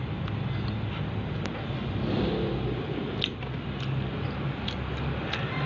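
A steady low hum and hiss of background noise, like a motor or traffic, with a few faint clicks.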